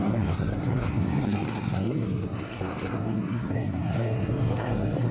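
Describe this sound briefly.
F-16 fighter jet's engine noise, loud and steady as the jet flies.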